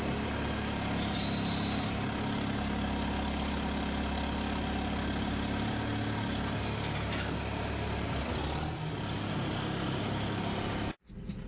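Logging skidder's diesel engine idling steadily, heard from the operator's seat. The sound cuts off abruptly near the end.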